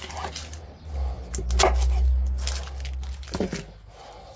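Kitchen knife knocking on a cutting board while vegetables are cut, several sharp knocks with the loudest about two seconds in.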